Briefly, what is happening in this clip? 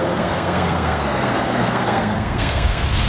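A vehicle engine running.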